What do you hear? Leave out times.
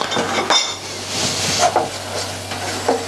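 Wooden spoon stirring a thick cherry sauce in a stainless steel saucepan, knocking against the pan.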